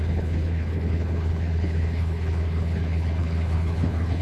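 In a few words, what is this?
boat engine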